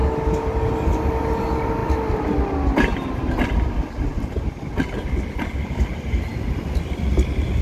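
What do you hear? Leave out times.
Passenger coaches of an arriving train rolling slowly past, with a steady rumble and wheels clicking over rail joints at irregular, well-spaced intervals.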